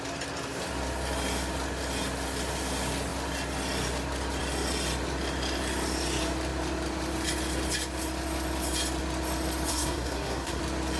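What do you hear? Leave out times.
Wood turning on a belt-driven lathe: a hand-held chisel scraping and cutting into a spinning wooden cot-leg blank, the scraping coming and going, over a steady low hum from the lathe's drive.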